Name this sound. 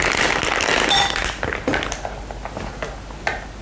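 piping bag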